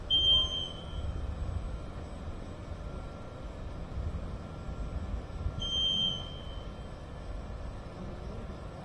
Soundscapes > Urban
antennas day ambience and movement
Northern Cross Radio Telescope ambience recorded with zoom h6 at Medicina Radio Observatory
day, antennas, telescope, ambience